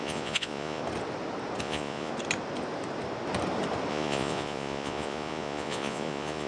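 Hand hoes chopping into and scraping dry soil, with several sharp knocks of the blades striking the ground, the strongest about half a second in. A steady rushing noise runs under it throughout.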